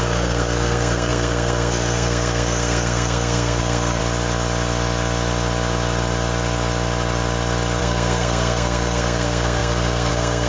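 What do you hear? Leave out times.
Air compressor running loudly and steadily, pumping air into a converted pressure-cooker resin-curing pot as the pot's pressure climbs toward 60 psi.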